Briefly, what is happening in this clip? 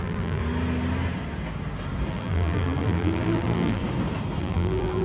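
Loaded Dongfeng heavy dump truck driving past, its diesel engine running steadily over tyre and road noise.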